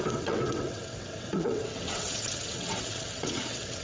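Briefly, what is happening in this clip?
Pancake batter and bacon sizzling in cast-iron skillets on a Coleman camp stove.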